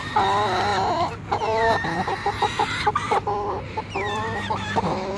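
Chickens clucking and trilling in short wavering calls, the excited food talk of hens being hand-fed mealworms.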